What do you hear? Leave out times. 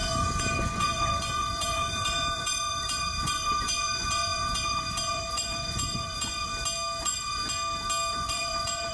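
Cab sound of a Denver & Rio Grande Western K-36 narrow-gauge 2-8-2 steam locomotive on the move: a steady rumble and hiss with a constant high-pitched whine running over it.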